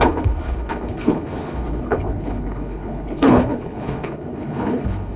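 Parts of a disassembled LED TV being handled on the bench: several knocks and clatters, the loudest about three seconds in.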